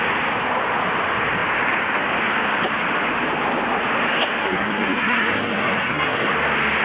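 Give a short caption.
A vehicle running steadily: a low engine hum under an even rushing noise.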